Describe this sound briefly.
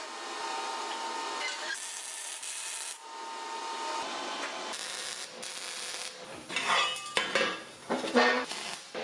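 Metalworking noise in several short takes: a power tool running with a steady whine over rough grinding or rubbing noise on steel.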